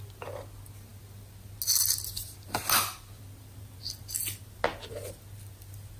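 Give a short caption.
Hands handling small plastic containers and slime toppings: scattered clicks, taps and rustles.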